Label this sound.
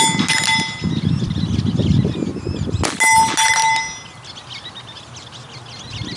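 revolver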